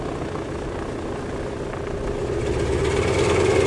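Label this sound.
radial engine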